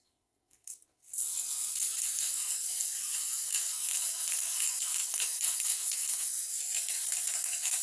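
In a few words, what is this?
spray can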